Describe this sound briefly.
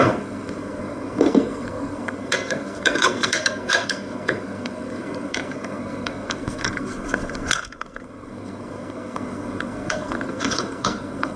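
Scattered metallic clicks, clinks and knocks as a tin can is handled on a wooden worktop and its ring-pull lid is pulled open.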